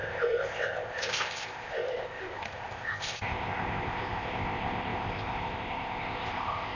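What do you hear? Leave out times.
A fire truck's engine running at the fire scene.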